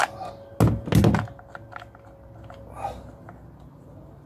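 Metal clicks and two heavy thunks about a second in, then a run of small light clicks: a socket being worked on the thermostat housing's bolts, and the metal housing handled on a wooden table.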